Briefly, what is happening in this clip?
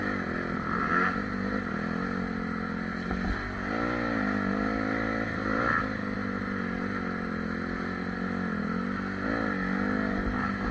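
Honda CRF dirt bike's four-stroke single-cylinder engine running while riding, its pitch rising and falling with the throttle. A few short, sharp knocks or clatters stand out over it.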